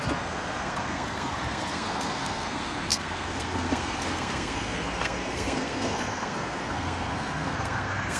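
Steady city street traffic noise, with a few short clicks.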